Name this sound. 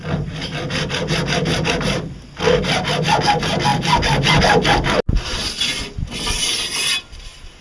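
hacksaw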